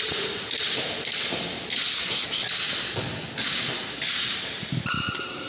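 Footsteps on a polished granite floor, each step a sharp slap fading into a short echo, at an unhurried walking pace.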